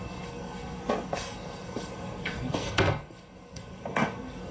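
A scatter of sharp knocks and clatters, like cupboard doors and kitchenware being handled, the loudest about three seconds in, over a steady low hum.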